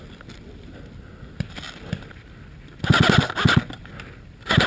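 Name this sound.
airsoft gun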